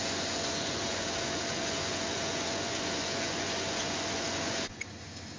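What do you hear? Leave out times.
Coffee-cleaning machinery and the diesel engine of a Massey Ferguson 265 tractor running steadily, with a constant hum.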